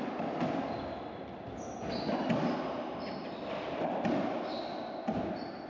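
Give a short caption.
Racquetball rally in an enclosed court: the ball cracking off racquets and walls many times, each hit echoing round the court, with short high squeaks of shoes on the wooden floor between hits.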